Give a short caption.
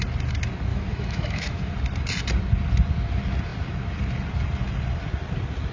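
Escort motorcycles and a car of a motorcade running at walking pace, a steady low engine rumble with a few short sharp clicks.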